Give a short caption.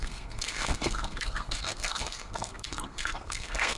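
Close-miked eating sounds of a woman chewing and biting into braised pork: irregular wet clicks and soft crunches that keep going.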